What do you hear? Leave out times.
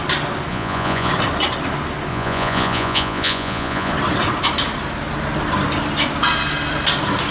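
Wire mesh welding machine for 358 fence mesh running in production.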